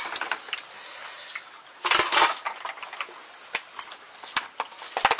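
Cooked river snails being sucked out of their shells: short noisy slurps, the loudest about one and a half seconds in, among scattered clicks of shells against metal plates and bowls.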